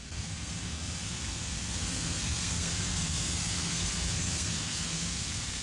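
Heavy thunderstorm rain and wind, a steady hiss that swells about half a second in and eases off near the end.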